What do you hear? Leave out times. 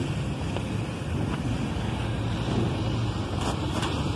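Steady outdoor background noise: a low rumble and hum.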